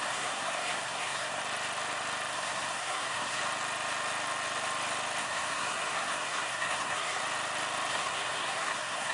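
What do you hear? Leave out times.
Honda GX390 single-cylinder generator engine running steadily with no load.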